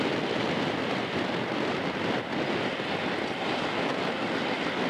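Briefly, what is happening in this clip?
Case IH 500 Quadtrac tractor's engine running steadily under load as it pulls a 47 ft anhydrous ammonia applicator.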